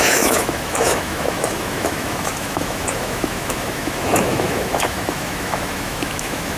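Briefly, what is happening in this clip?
Close eating sounds of rice, egg and curry being eaten by hand: soft chewing and small wet mouth clicks.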